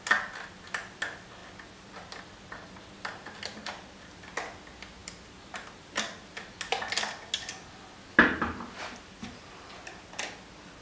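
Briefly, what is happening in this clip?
Scattered small metallic clicks and taps as a circlip is worked onto the air-spring shaft of a RockShox Boxxer fork's air cartridge, with two sharper clicks along the way.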